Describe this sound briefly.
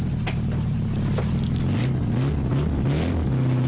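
Lada Samara hatchback's four-cylinder petrol engine running on makeshift connecting-rod bearings cut from leather belt, as the car pulls away.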